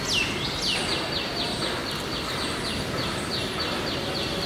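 A bird calling: a few falling whistles near the start, then a rapid run of short downward chirps, about five a second, over steady low background noise.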